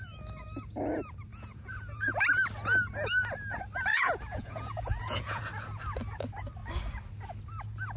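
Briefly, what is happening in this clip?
Three-week-old Labrador Retriever puppies whimpering and squeaking.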